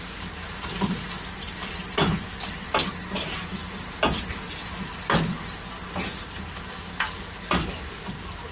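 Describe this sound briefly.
Wooden spatula stirring a stir-fry in a nonstick frying pan.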